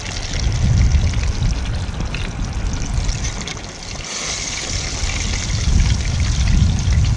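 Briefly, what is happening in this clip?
Fish and French fries deep-frying in hot grease in an outdoor fish cooker.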